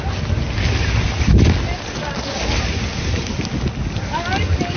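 Wind buffeting the microphone as a low, uneven rumble, with one loud short buffet about one and a half seconds in.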